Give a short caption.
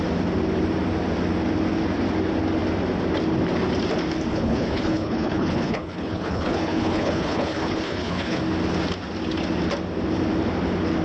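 Liebherr 954 high-reach demolition excavator at work: its six-cylinder diesel engine drones steadily under hydraulic load, with scattered cracks and crunches of concrete breaking in the crusher jaws.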